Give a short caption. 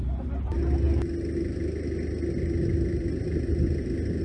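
An engine idling steadily.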